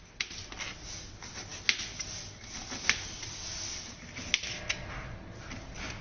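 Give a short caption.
Knife slicing bitter gourd into thin rounds on a plastic cutting board.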